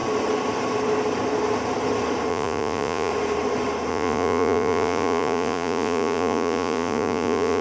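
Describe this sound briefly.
Motorcycle engine running at a steady cruise, heard from on board the moving bike, its note drifting slightly up and down over a steady rush of wind and road noise.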